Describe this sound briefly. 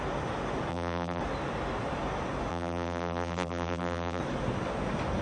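Steady drone of idling semi-truck diesel engines.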